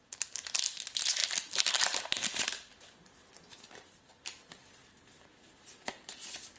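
Pokémon booster pack's foil wrapper being torn open and crinkled for about two seconds, followed by a few soft clicks as the cards are pulled out and handled.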